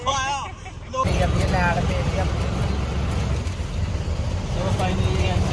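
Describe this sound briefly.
Auto-rickshaw engine and road noise heard from inside the open cab while riding.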